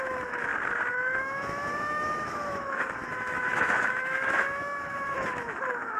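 Kawasaki Z750 inline-four engine running while the motorcycle is ridden, over wind noise. Its note rises and falls gently with the throttle and drops near the end as the bike slows.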